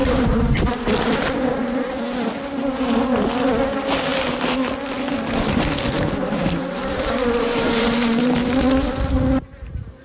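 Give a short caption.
Honeybees buzzing right at the microphone, agitated and defensive as they swarm over the camera: a loud, wavering hum with scattered sharp ticks.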